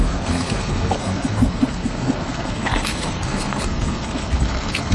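Shallow creek running over gravel, a steady rush of water, with a couple of brief sharp sounds about three and five seconds in.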